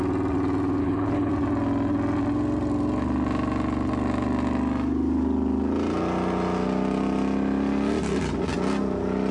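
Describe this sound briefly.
Can-Am Renegade XMR 1000 ATV's V-twin engine running through an aftermarket megaphone exhaust, held on throttle.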